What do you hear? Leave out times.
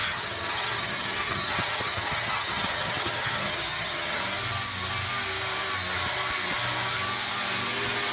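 Right-angle power sander with a sanding disc running against a wooden bourbon barrel head: a steady high motor whine over the rasp of the disc on the wood.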